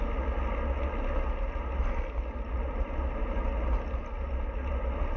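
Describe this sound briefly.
A vehicle in motion: steady engine and road rumble.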